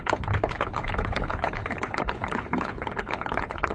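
Audience applauding: many hand claps in a dense, steady run.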